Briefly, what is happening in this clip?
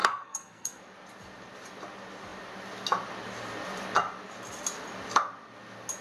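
Stainless steel bowl clanking with a brief metallic ring as soft dough is pressed and kneaded in it by hand: irregular knocks, four loud and several lighter.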